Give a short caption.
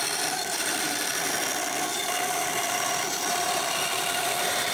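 Benchtop band saw running and cutting curves in a pine board: a steady motor and blade hum with the hiss of the blade through the wood.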